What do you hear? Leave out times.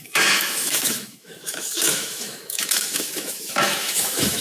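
Scattered clicks, knocks and rustles of a cable and laptop being handled at a lectern while a lost projector connection is being fixed.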